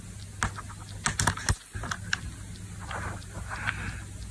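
Light, sharp clicks and taps, four in quick succession in the first two seconds and then faint small handling noises, as a small screwdriver is worked at the hinge screws of an opened laptop's chassis.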